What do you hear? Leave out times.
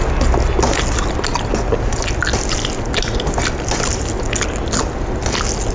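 Close-miked chewing and wet mouth sounds of a person eating rice and chicken gizzard curry by hand, with scattered small clicks and the squish of fingers mixing rice and curry on a steel plate.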